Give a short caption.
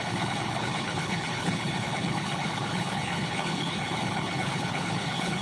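CR Hokuto no Ken 7 Tensei pachinko machine playing a steady, low, noisy effect sound during a fiery build-up sequence, opening with a quick rising sweep.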